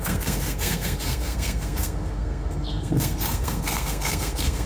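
Chef's knife slicing a halved red onion on a wooden cutting board in quick, even strokes, each stroke a short crisp cut ending in a tap and scrape of the blade on the board. These are the lengthwise cuts made before dicing, stopping short of the root end.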